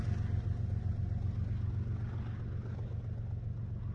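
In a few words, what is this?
diesel locomotive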